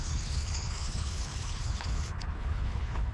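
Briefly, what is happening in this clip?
Aerosol spray-paint can spraying in two long hissing bursts.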